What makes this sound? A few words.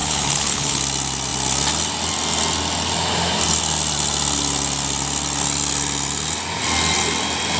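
tractor engine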